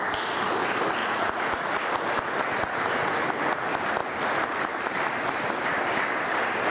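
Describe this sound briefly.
An audience applauding.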